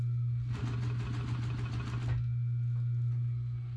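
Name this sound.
sewing machine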